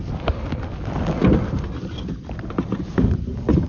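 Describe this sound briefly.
Irregular knocks and taps as a spotted bass is laid on a plastic fish-measuring board and held down by hand.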